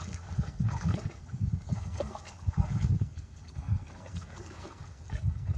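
Muddy water sloshing and splashing irregularly as hands grope through a shallow ditch, feeling for fish by hand.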